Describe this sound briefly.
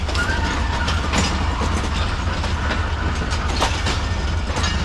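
Passenger train coaches rolling past at close range, the wheels clacking over rail joints over a steady low rumble.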